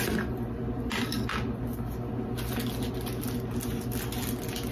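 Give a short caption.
A whole onion being cut with a kitchen knife on a glass cutting board and its dry skin peeled off.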